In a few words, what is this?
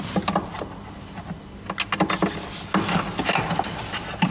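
ratchet wrench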